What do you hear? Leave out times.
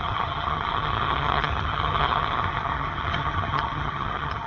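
Steady wind rush and low rumble on a helmet camera's microphone while riding a bicycle, with tyre and road noise underneath.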